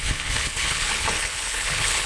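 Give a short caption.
Sliced tindora (ivy gourd) and onions sizzling in hot oil in a non-stick frying pan while a spatula stirs them, with a few light clicks of the spatula against the pan.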